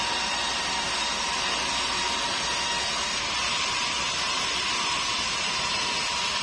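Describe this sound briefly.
Vertical band saw mill running and sawing meranti bukit timber into boards: a steady, even hiss with a few faint high whining tones.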